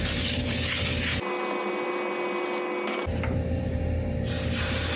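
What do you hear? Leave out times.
Oil being rubbed by hand over a cast-iron dosa pan, a rough scraping with small clicks. After a short break, dosa batter hisses on the hot pan as it is poured and spread in circles with a ladle.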